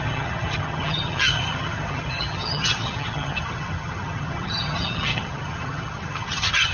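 Light ticks of a tennis ball bouncing off the edge of a racquet frame over a steady low rumble. A few harsh bird calls come through, the loudest about one and a half seconds in and again near the end.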